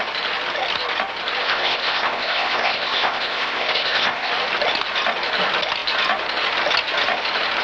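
Bottle-filling machinery running: a steady, dense clatter of rapid clicks and rattles.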